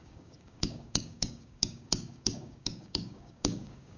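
Marker tip tapping and clicking against a hard board while words are written by hand: about nine short, sharp taps at roughly three a second.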